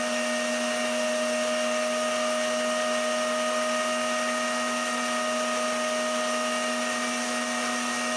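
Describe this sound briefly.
Emsan stand mixer's motor spinning up to high speed.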